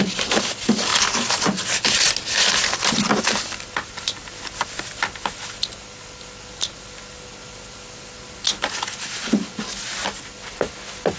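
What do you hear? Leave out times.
Objects being handled and rummaged through.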